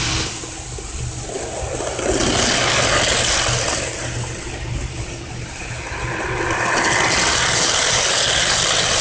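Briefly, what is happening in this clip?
HO scale Athearn model diesel locomotives running at top speed around a layout: an electric motor whirring and metal wheels rattling on the rails. The sound swells loud several times as the train passes close and fades as it runs away, over a steady low hum.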